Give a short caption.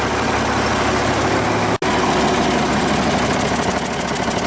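Cummins 8.3-litre inline-six diesel engine running steadily.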